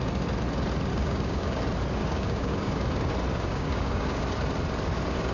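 Vintage motorcycles riding at low speed, their engines running steadily with a constant low rumble.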